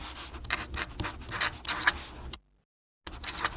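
Fountain pen nib scratching faintly across paper in short, quick strokes as cursive is written, with a brief dead-silent break a little past halfway.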